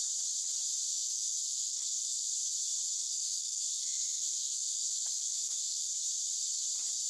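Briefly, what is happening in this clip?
Steady, high-pitched drone of an insect chorus, with faint taps and clicks of bamboo strips being laid and woven by hand a few times.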